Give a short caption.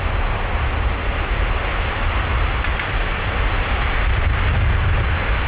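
Airbus A330-200's two Rolls-Royce Trent 700 turbofans at takeoff thrust: steady, loud jet noise with a deep rumble as the airliner rolls down the runway and climbs away.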